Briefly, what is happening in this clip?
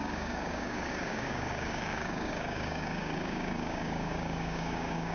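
A helicopter's rotor and engine running steadily as it hovers low over the grass.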